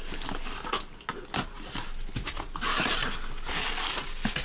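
Cardboard shipping box being opened by hand: packing tape tearing and cardboard flaps crackling and rustling, with a longer tearing rasp about two and a half seconds in.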